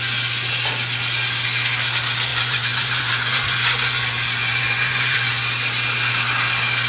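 Motorised toy train running along its track: a steady hum with rattling.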